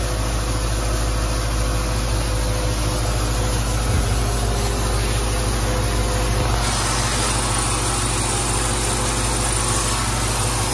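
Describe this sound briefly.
Milling machine running with a steady low motor hum while an end mill cuts A2 tool steel vise jaws.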